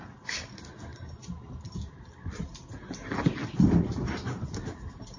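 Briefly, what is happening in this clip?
Two dogs at play, making vocal sounds in bursts.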